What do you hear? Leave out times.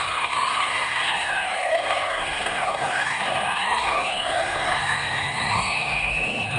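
Brushless motor and drivetrain of an XRAY XB808E electric 1/8 buggy on a 6S LiPo, with a Castle Mamba Monster 2200kV system, whining up in pitch under throttle and falling back as it slows, again and again, over a steady hiss of tyres on asphalt.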